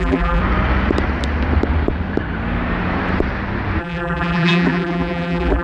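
Street traffic noise: a steady low engine hum and hiss, broken by scattered sharp clicks every second or so.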